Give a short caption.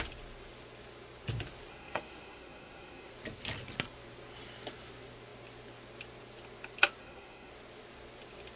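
Irregular clicks and light knocks of small metal record-changer parts being handled and wiped on a paper towel.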